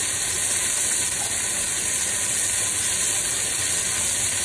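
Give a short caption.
Diced onions, bell pepper and garlic sizzling in hot bacon fat in a stainless steel pot on high heat.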